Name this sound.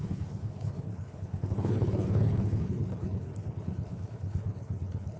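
motorcycle engine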